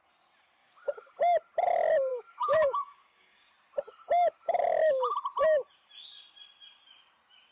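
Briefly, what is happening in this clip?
Mixed dove calls of spotted dove, red collared dove and zebra dove.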